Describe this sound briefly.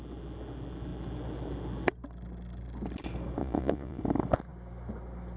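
Cabin noise of an HB-E300 series hybrid railcar moving slowly: a steady low hum from its drive.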